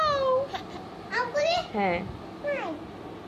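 People imitating a cat's meow: a long falling "meow" about a third of half a second in, then shorter meow-like calls, and another falling "meow" right at the end.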